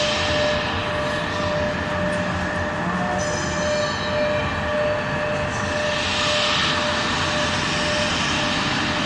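Hydraulic CNC press brake running, a steady machine hum with a thin high tone held through most of it. A hiss swells briefly about five and a half seconds in.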